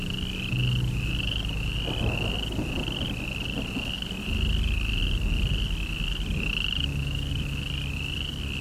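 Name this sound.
animal calls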